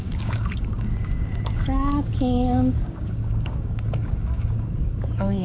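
Steady low wind rumble on the microphone over faint water sloshing and gurgling, with a few small clicks and a short burst of voice a little after the middle.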